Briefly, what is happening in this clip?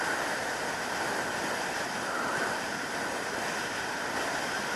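Steady wind rush over the microphone and road noise from a 2003 Yamaha YZF600R Thundercat sport bike cruising at motorway speed. The engine does not stand out from the wind.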